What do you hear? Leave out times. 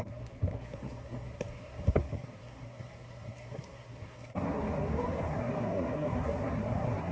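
A steady low mechanical hum made of several fixed tones, like an idling motor or running machine.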